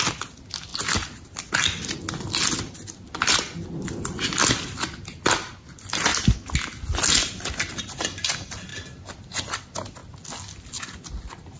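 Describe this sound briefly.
Glossy slime being pulled and stretched by hand, giving a run of sticky crackles and pops.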